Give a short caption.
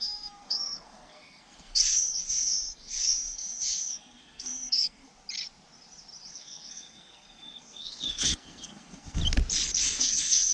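White-eye nestlings begging for food with short, high-pitched cheeps.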